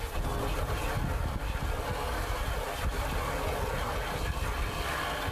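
Garden hose pistol-grip spray nozzle blasting water against a car's front bumper during the pre-rinse: a steady hiss and splash of pressurised water, over a low, uneven rumble of wind on the microphone.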